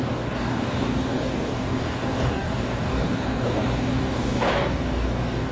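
Steady low hum of a commercial kitchen's exhaust hood ventilation, with a short rush of noise about four and a half seconds in.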